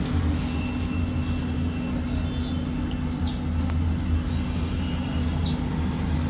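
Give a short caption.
A steady low mechanical hum, with a few faint high chirps now and then.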